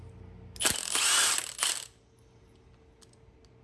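Cordless Milwaukee M18 impact wrench spinning up and hammering for about a second, with a brief break near the end, breaking loose the oil pressure sending unit on an LS V8 block through an oil pressure switch socket.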